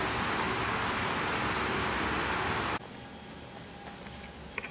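A steady, even noise that cuts off abruptly about three seconds in, giving way to quieter indoor room sound with a few faint clicks.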